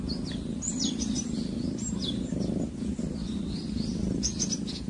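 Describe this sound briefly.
Small birds chirping, short high calls scattered throughout, over a steady low rumble.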